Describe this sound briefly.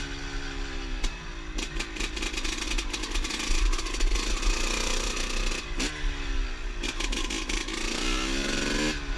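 Motorcycle engine revving hard again and again: its pitch climbs steeply and drops back about a dozen times.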